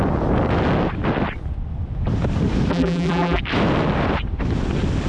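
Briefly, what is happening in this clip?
Wind buffeting the camera microphone of a skier heading downhill, a constant heavy rumble, with the hiss of Dynastar skis' edges scraping packed snow rising and falling through a series of turns.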